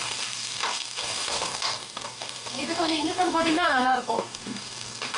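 Chopped onions sizzling as they fry in a stainless steel pan, with a metal slotted spatula scraping and knocking against the pan as they are stirred; sharp clicks come about once a second. A voice is heard briefly in the middle.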